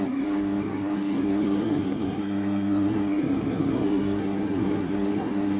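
A steady low mechanical hum from a running motor, holding two low tones without change, with one faint click near the end.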